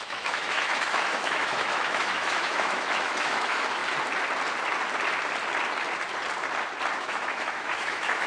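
Audience applauding: dense, even clapping from many hands that starts suddenly and eases slightly near the end.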